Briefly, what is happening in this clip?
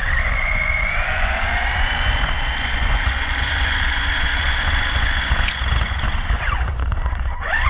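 Electric RC car's motor and drivetrain whining, the pitch rising each time it accelerates, holding high at speed and dropping sharply when it slows, several times over, over a constant low rumble from the chassis running on the road.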